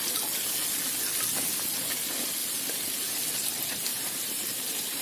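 Sliced onions frying in hot oil in a wok on a gas stove: a steady sizzling hiss with small scattered pops.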